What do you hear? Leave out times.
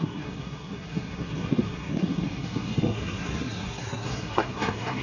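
Matador Shantui tracked excavator's diesel engine running under load as it digs and lifts its bucket.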